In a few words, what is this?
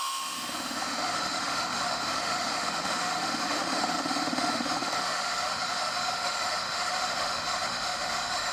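milling machine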